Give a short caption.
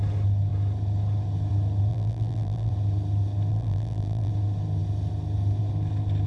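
Glastron speedboat's engine running steadily at speed while towing a wakeboarder, a loud, even, low drone.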